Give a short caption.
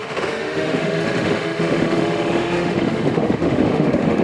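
Motor-scooter engine running under way, its pitch wavering a little.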